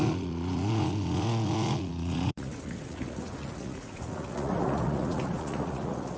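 Lifted Chevy mega truck's engine running hard under load as it pulls a weight sled, its pitch wavering up and down, cut off abruptly about two and a half seconds in. After that, a steady rushing noise like rain or a distant rumble.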